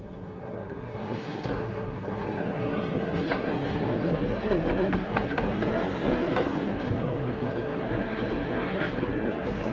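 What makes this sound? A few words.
train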